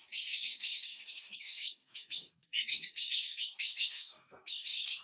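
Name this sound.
lovebird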